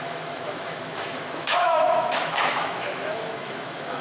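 A metal object is struck once, giving a loud clang that rings briefly, followed by two lighter knocks. Voices murmur in the background.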